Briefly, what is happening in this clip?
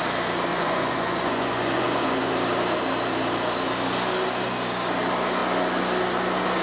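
Wood-Mizer LT40 hydraulic bandsaw mill running steadily under load, its band blade sawing through a monkey puzzle log.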